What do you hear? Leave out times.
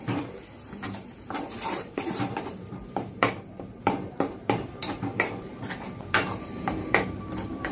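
A steel spoon knocking and scraping in an iron kadhai as ground masala paste is stirred and fried in oil.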